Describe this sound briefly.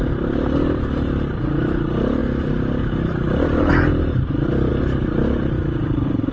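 KTM 350 EXC-F's single-cylinder four-stroke engine, heard from the rider's seat, revving up and down with the throttle as the bike picks its way up a loose rocky lane. Stones clack and knock against the bike.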